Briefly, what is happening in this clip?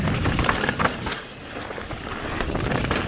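Mountain bike descending dry dirt and rock singletrack: knobby tyres rolling and crunching over the ground, wind buffeting the camera microphone, and scattered sharp clicks and rattles from the bike over rough spots.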